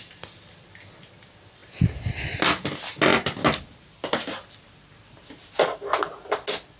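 Phone being handled close to its microphone: bursts of knocking, rubbing and clicks, with a sharp click near the end.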